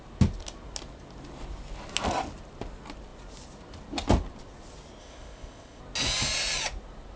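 A few knocks and clicks from handling the opened laptop, then a cordless drill-driver runs in one short whirring burst of under a second near the end.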